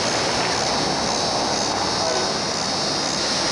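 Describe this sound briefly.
The tail end of a freight train rolls past, its wheels clacking in a steady rhythm under a high squeal.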